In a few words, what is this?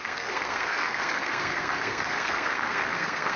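applause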